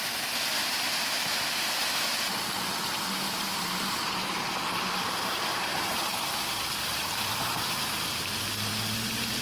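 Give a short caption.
Steady rush of a small stone waterfall splashing into a pond.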